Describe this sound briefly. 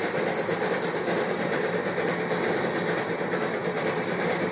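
Peckett saddle tank steam locomotive working a two-coach train at a distance.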